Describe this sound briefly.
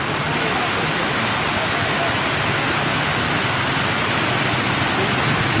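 Steady rain falling, an even hiss without a break.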